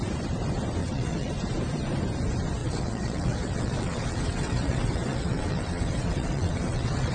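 Steady, loud rushing noise of wind buffeting the microphone of an aircraft in flight.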